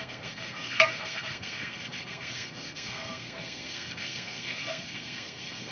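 Folded paper towel rubbing flaxseed oil over the inside of a carbon steel skillet: a steady dry scrubbing. A single sharp knock about a second in.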